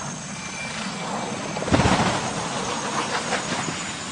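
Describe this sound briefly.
Helicopter rotor and turbine running steadily.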